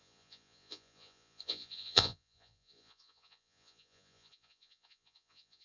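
Computer keyboard typing: a few separate key clicks, a louder knock about one and a half seconds in, then a run of faint, rapid key taps.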